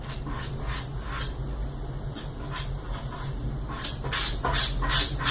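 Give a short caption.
Cat scratching with its paws at a toilet-training insert set in the toilet seat.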